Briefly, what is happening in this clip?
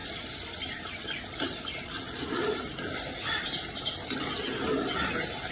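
Steel spoon stirring a thick, simmering chicken curry in a metal pot.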